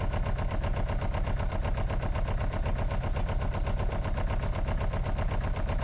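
A Citroën camper van's diesel engine being cranked by its starter motor, turning over with a fast, even chug without firing. The owner is trying to get the diesel fuel to come up so it will catch.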